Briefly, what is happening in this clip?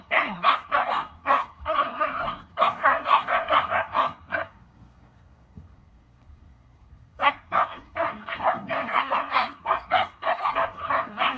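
German Shepherd puppies barking at each other in rapid strings of yappy barks while play-fighting.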